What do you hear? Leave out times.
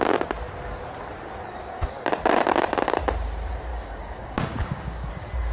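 Aerial firework shells bursting.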